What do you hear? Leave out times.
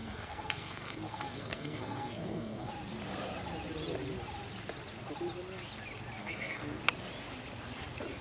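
Outdoor wildlife ambience.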